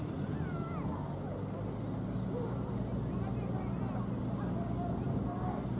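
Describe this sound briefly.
Outdoor ambience from a field microphone.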